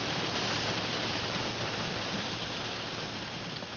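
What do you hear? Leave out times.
Geringhoff Mais Star Horizon corn header on a Claas Tucano 440 combine harvesting maize: a dense rushing crackle of dry stalks and leaves being pulled through the row units, over a steady low hum from the machine.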